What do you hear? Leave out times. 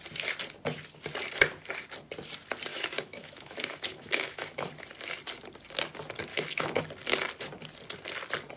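Thick green slime dotted with foam beads being squeezed and pressed by hands in a glass dish: a dense run of sticky pops, clicks and crackles.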